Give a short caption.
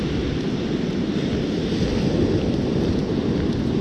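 Steady wind buffeting the microphone, a low rumble over the wash of breaking surf.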